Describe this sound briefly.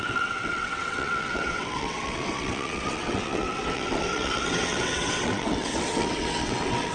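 R179 subway train pulling out of the station and gathering speed.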